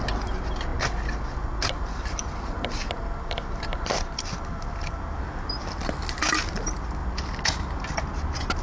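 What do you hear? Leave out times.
A hand digging tool striking and scraping rapidly into earth and buried debris in a bottle-dump pit.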